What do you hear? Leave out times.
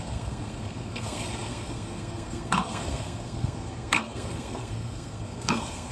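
Egg mixture sizzling in oil in a wok.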